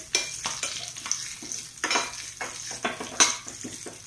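Curry leaves and chilli powder sizzling in hot oil in a small tempering pan, with a spoon scraping and clicking against the pan several times as it is stirred.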